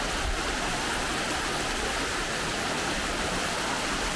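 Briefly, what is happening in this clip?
Swollen floodwater rushing fast over a shallow gravel creek bed in a steady wash.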